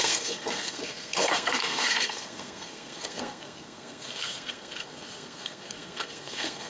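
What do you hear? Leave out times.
Sheets of paper rustling and sliding against each other as a stack of tea-dyed papers and book pages is handled, flipped through and rearranged by hand. The rustles come irregularly.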